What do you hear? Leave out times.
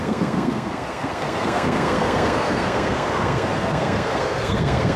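Lake Michigan surf washing onto the beach, with wind blowing across the microphone.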